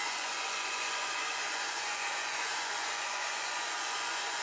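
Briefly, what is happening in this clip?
Le Compact travel hair dryer running on its top fan speed: a steady rush of air with a constant whine.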